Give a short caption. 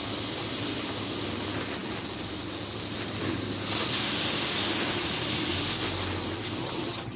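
CNC cutting torch cutting through steel plate, a steady hiss of gas and flame.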